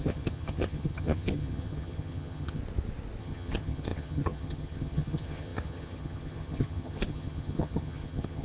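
Newly lit wood campfire crackling, with irregular sharp pops scattered through it.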